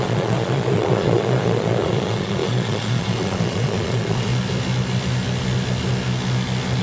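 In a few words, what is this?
ultralight aircraft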